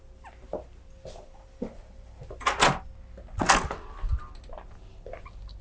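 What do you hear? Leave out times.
Footsteps on a hard floor.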